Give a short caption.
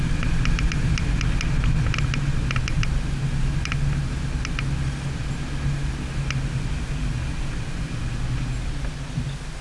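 Four-wheel-drive vehicle's engine and drivetrain running at low speed on a rough dirt track, a steady low rumble, with scattered sharp clicks and knocks as it jolts over the ruts.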